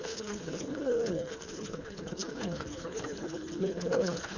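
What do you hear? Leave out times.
Domestic pigeons cooing, several birds overlapping in low, warbling coos that rise and fall in pitch without a break.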